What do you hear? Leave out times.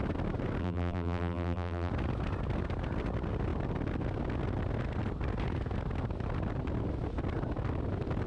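Steady, loud wind rumble on the microphone of a camera mounted outside a moving car, mixed with the car's road noise.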